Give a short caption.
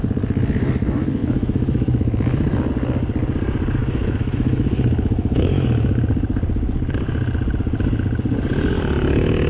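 Off-road enduro motorcycle engine running hard, its pitch rising and falling as the throttle opens and closes, with a few brief knocks.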